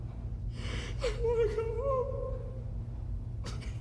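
A man gasps, then lets out one drawn-out, wavering moan lasting about a second and a half, over a steady low hum; a sharp click comes near the end.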